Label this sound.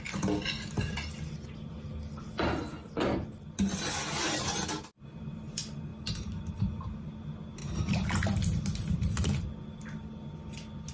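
pouring water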